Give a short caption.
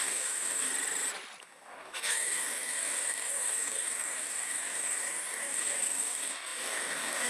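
Radio-controlled truck's electric motor whining at full throttle as the truck churns through a mud pit.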